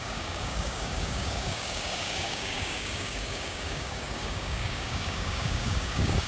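Cars driving through deep floodwater on a street, their tyres throwing up spray in a steady rushing hiss over a low rumble of traffic. The hiss swells as an SUV passes close, about one and a half to two and a half seconds in.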